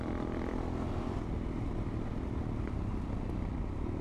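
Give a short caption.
Adventure motorcycle engine running under way, its revs climbing in stretches as it pulls, over a steady low rumble, with a few sharp clicks.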